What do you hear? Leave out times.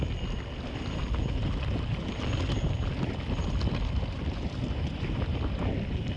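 Wind buffeting the microphone and bicycle tyres rolling over gravel on a fast descent: a steady low rumble with scattered sharp clicks and rattles.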